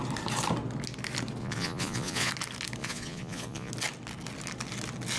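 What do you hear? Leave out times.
Foil wrapper of a Panini Marquee basketball card pack being torn open and crinkled by hand: a continuous run of irregular sharp crackles and rustles.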